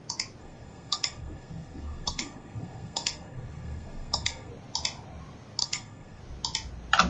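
Computer mouse button clicking: about ten faint, crisp clicks at uneven intervals as shapes are picked one at a time.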